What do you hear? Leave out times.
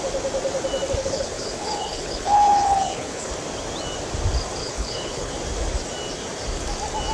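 Owl hooting over and over.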